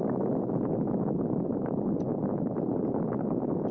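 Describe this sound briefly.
Steady car-cabin rumble and road noise from a car's interior, picked up by a phone on a video call, with faint small ticks over it.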